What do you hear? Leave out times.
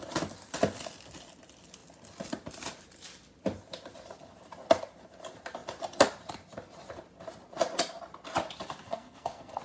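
Plastic shrink-wrap crinkling and tearing as a sealed trading-card box is unwrapped, with scattered clicks and taps of the cardboard box being handled.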